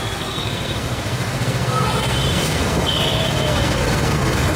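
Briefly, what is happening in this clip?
Heavy road traffic in a jam.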